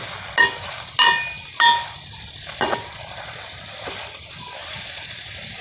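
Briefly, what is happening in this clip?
Crickets chirring steadily and high-pitched.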